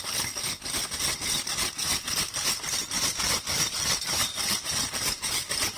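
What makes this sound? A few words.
bottle caps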